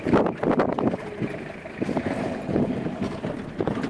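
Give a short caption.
Off-road 4x4's engine running steadily as it crawls over a rough grassy track, heard from inside the cabin, with frequent knocks and rattles of the body over the bumps.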